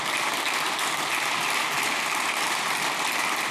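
Audience applause: many people clapping steadily.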